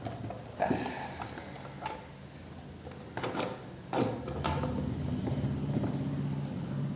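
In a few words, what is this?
metal chassis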